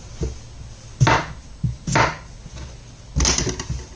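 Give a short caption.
Kitchen knocking and clatter.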